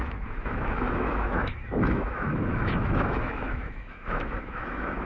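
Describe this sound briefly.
Mountain bike riding a wet, muddy trail: continuous rumble of tyres and wind buffeting the camera microphone, broken by frequent sharp knocks and clatter from the bike over bumps.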